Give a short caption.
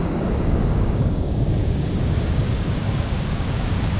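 Steady rush of a river's rapids above a waterfall, mixed with wind buffeting the microphone.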